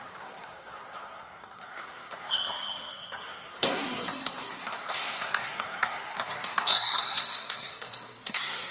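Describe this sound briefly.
Table tennis rally: the celluloid ball clicking sharply back and forth off rubber paddles and the table.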